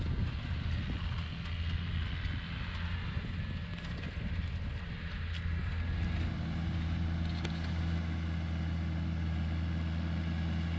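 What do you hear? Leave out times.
Challenger MT635B tractor's Sisu 7.4-litre six-cylinder diesel running steadily as it pulls a nitrogen applicator.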